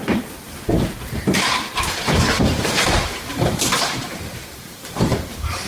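Scuffling on a wooden floor: a string of separate knocks, thumps and footfalls about every half second, the sharpest around two and a half and three and a half seconds in.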